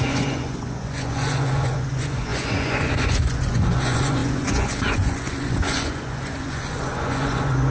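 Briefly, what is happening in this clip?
Belgian Malinois dogs moving about in grass.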